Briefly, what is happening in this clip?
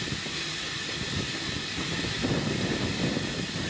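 Peckett 0-4-0 tank steam locomotive on the move, heard from beside its cab: a steady hiss of steam over the running noise of the train on the track.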